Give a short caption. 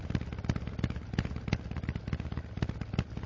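Harley-Davidson Forty-Eight's 1200 cc V-twin running through Vance & Hines aftermarket exhausts: a steady, rapid train of deep exhaust pulses at an even level, with no clear revving.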